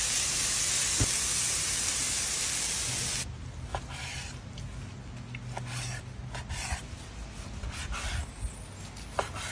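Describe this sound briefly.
Shrimp sizzling on a flat-top griddle.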